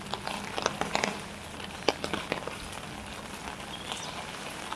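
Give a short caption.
Light rain falling, with irregular sharp drips and drops striking hard surfaces close by over a steady patter.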